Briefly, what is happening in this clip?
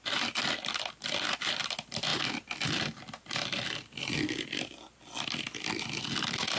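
A plastic diamond-painting pen scratches and taps over the rows of resin drills on a finished diamond painting, in fast runs of short strokes.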